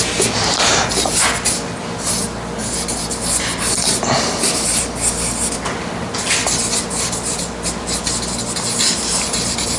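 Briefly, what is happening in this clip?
Felt-tip marker writing on flip-chart paper: a run of short, irregular scratchy strokes.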